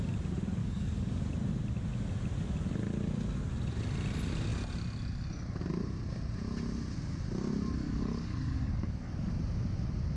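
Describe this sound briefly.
Motorcycle and scooter engines idling and creeping forward in heavy stop-and-go traffic, with a steady low rumble of road traffic.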